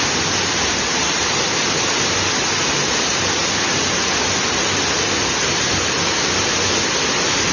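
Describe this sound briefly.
Tall, thin waterfall dropping from a cliff into a shallow pool: a steady, even rush of water.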